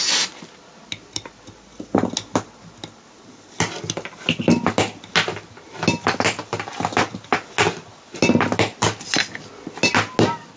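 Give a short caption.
Parts of a vintage hand tyre pump being fitted back together by hand: a string of irregular clicks, taps and scrapes.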